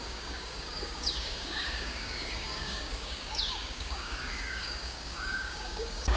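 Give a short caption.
Outdoor ambience: birds give a few short falling whistled calls over a steady background hiss.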